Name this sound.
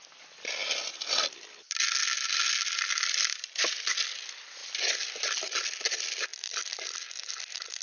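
handling noise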